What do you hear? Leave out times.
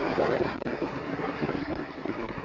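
Wind rushing over a bike-mounted action camera's microphone as a bicycle rides along a wet road, rising and falling with the ride, with the hiss of tyres on the wet tarmac underneath.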